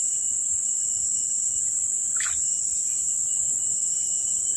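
Steady high-pitched drone of insects in tropical forest, with a brief falling chirp about halfway through.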